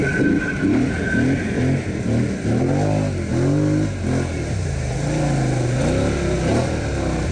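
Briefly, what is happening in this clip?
Polaris Sportsman 1000XP ATV's twin-cylinder engine revving up and down again and again, working through deep mud and water.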